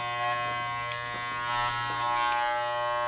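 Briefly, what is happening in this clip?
Corded electric dog grooming clippers running with a steady buzzing hum while trimming a miniature schnauzer's coat.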